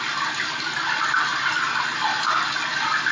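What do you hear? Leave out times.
Steady running, splashing water in the otter's pool, a busy hiss that stays even throughout.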